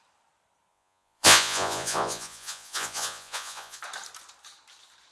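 An improvised large-bore tube shotgun, charged with a car airbag inflator charge and loaded with gravel, fires with one sudden loud blast about one and a half seconds in. The blast is followed by scattered clinks and knocks that fade over about four seconds.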